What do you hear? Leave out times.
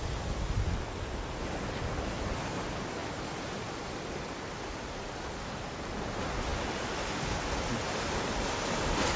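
Sea surf washing onto a beach in repeated swells.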